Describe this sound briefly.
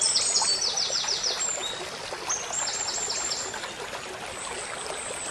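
Steady rush of running water from a stream or small waterfall.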